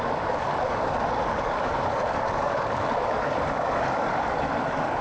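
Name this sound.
stream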